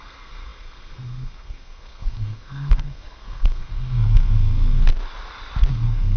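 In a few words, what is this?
wading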